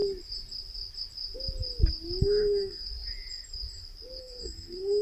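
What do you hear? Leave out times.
Black-naped fruit dove cooing.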